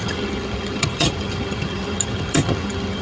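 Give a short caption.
LEGO-compatible plastic bricks being fitted and pressed onto a baseplate by hand: sharp plastic clicks and taps at irregular intervals, over a faint steady hum.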